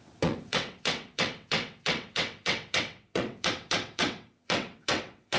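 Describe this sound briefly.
Hammer blows on the wooden bent back of a Windsor chair, driving it down onto the spindle tenons in a dry fit.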